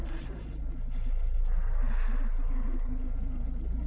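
A pause with no speech: only a steady low hum and faint hiss from the recording, swelling slightly in the middle.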